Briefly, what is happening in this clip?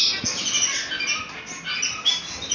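A flock of small cage birds chirping and twittering in many short, high calls.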